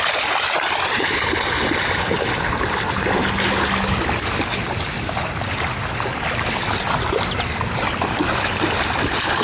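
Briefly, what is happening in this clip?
Lake water splashing and lapping as dogs wade and swim in the shallows.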